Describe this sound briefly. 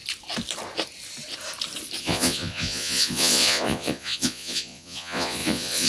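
People eating a rice meal with their hands: faint, irregular crunching and chewing with small clicks of food and dishes.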